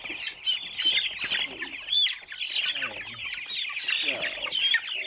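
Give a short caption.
A crowd of young meat-bird chicks peeping continuously, many shrill high chirps overlapping, as they are caught and loaded into plastic poultry crates.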